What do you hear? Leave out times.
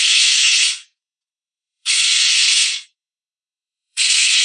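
An owl hissing harshly over and over.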